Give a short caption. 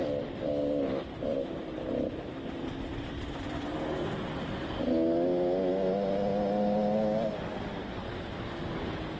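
2014 KTM 85 SX two-stroke dirt bike engine under way on a dirt trail.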